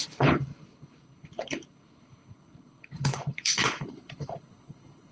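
Hands opening and handling a cardboard trading-card box: scattered soft clicks and rustles of cardboard, loudest near the start and again about three and a half seconds in.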